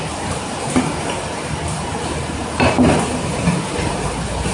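A kitchen knife is laid down on a plastic cutting board, giving two sharp clacks about three seconds in, over a steady hiss of running water.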